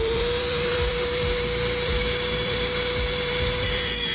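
Dremel rotary tool with a metal cut-off disc spinning at full speed, a steady high whine. Near the end its pitch sags slightly as the disc is pressed onto the metal kickstand nub.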